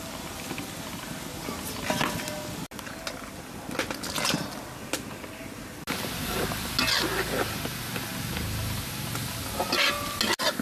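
Scattered clinks and scrapes of a wire strainer and utensils against a stainless-steel pot and bowl while boiled fish is handled, over a steady hiss. The sharpest clinks come about two seconds in, near the middle and shortly before the end.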